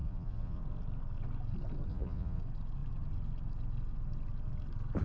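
Water lapping and sloshing against the hull of a small boat drifting at rest, with a couple of sharp knocks near the end.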